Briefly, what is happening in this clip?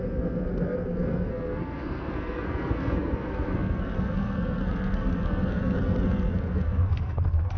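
Wind and road noise on a camera riding with a pack of racing bicycles, under a steady engine hum from race motorbikes.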